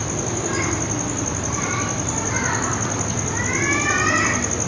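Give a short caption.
A cricket trilling steadily: one high, evenly pulsed note that doesn't let up.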